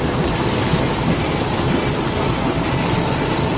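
Steady wash of water and wind aboard a small sportfishing boat, with the boat's motor running low underneath.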